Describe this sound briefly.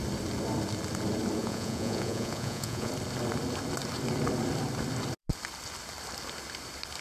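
Crackling and rustling of footsteps through dry leaf litter, with scattered sharp ticks.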